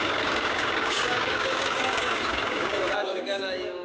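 A truck engine running nearby, loud and steady, with voices faintly in the background; the sound cuts off abruptly about three seconds in.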